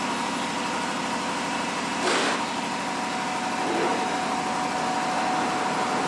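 Mitchum-Schaefer diamond-weave wire-mesh weaving loom running with a steady machine hum and a fine, rapid pulsing, with a short scraping rush about two seconds in.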